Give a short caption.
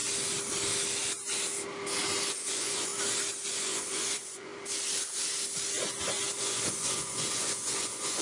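Compressed-air spray gun with a suction-feed cup, hissing steadily as it sprays acrylic paint onto a car body. The spray stops briefly a few times.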